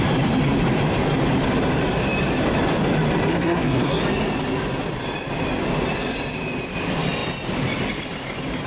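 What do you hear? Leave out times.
A train of empty CSX hopper cars rolling past close by: a steady rumble of wheels on rail with repeated short, high-pitched wheel squeals and some clicking over rail joints.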